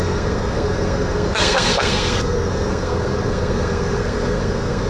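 Guimbal Cabri G2 helicopter in cruise flight, its rotor and four-cylinder Lycoming piston engine making a steady drone as heard through the cockpit intercom. About one and a half seconds in, there is a brief short vocal sound on the intercom.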